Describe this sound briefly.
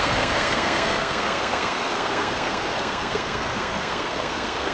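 Floodwater rushing: first a car splashing through a flooded street.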